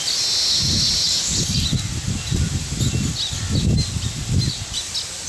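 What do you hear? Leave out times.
Baya weavers chattering at their colony of hanging nests.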